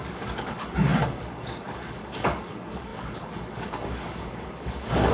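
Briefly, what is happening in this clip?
Handling of a packed fishing duffel bag.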